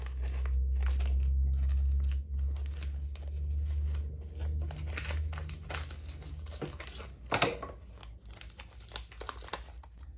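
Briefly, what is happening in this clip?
A cardboard mailer and its plastic wrapping being torn open and handled on a tabletop: tearing, crinkling and rustling.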